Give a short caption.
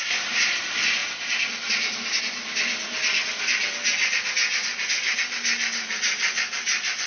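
Steam locomotive sound: chuffing in a steady rhythm with hiss.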